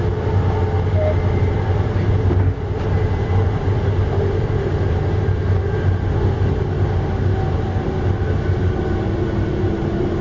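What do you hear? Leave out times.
Ride noise of a moving Amtrak passenger train heard inside its rear car: a steady, loud low rumble from the running gear on the track.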